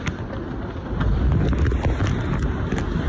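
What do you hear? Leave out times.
Wind buffeting the microphone aboard a sailboat sailing upwind, with scattered clicks and knocks.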